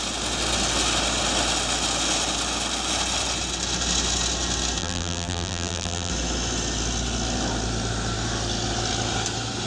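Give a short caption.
Heavy diesel engines of concrete mixer trucks and excavators running steadily at a construction site.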